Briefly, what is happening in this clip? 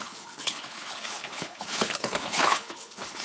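Cardboard shipping box being opened by hand: flaps pulled back and cardboard scraping and rustling, with irregular knocks.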